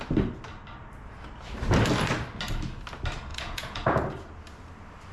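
A loaded, rigged Hobie Compass fishing kayak being lifted by its rear handle: thuds of the hull and a clatter of the gear on board shifting and knocking, loudest a little over a second in, with a last thud near the end. The kayak tips to one side as it is lifted, spilling the weight of the gear.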